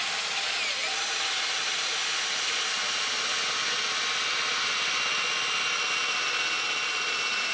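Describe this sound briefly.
Battery-powered cordless drill running at full speed with a hole saw, cutting through a clamped plywood sandwich into an aluminium sheet.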